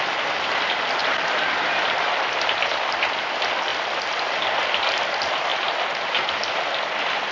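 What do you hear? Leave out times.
Steady rain falling on a street, a dense even hiss of rainfall. A few brief high tones sound faintly through it.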